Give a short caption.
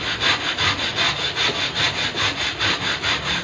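Rapid, steady back-and-forth scraping strokes of a hand tool worked by hand, kept up without a break.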